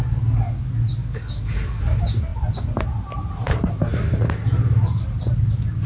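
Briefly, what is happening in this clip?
Chickens clucking and peeping in the background over a steady low hum.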